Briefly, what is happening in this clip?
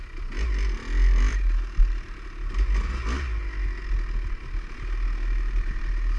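Dirt bike engine revving up and down as it is ridden, its pitch climbing several times, under heavy wind rumble on the microphone.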